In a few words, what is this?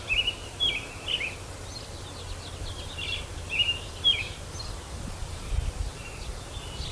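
birds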